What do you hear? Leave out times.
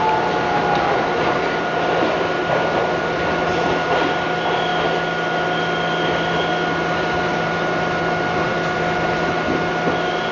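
Westinghouse R68 subway car running through the tunnel and into a station, heard from inside the car.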